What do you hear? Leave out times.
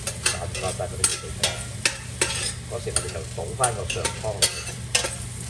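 A long metal spoon stirring and scraping in a stainless steel stockpot, with frequent sharp metal-on-metal clicks, over the sizzle of shallots and ginger frying in a little oil.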